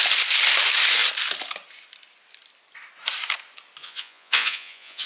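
Crinkling and rustling of something being handled: a dense stretch in the first second and a half, then a few short, separate rustles.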